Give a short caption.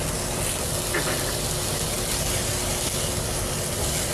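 Zucchini pieces sizzling on the hot nonstick plate of a Dash Mini Griddle, a steady hiss as they are set down by hand. A few light taps as pieces land.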